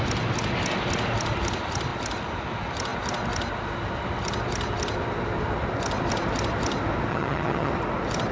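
Distant Boeing 787-9 jet rumbling as it rolls out and slows on the runway after landing, the engine noise easing slightly. Quick runs of faint high clicks come and go over it.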